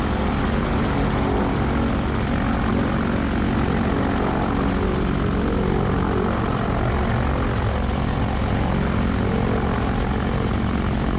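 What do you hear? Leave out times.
Weight-shift trike's engine and pusher propeller running steadily at taxi power.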